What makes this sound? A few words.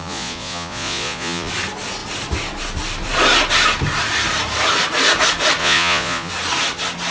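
rubbing cloth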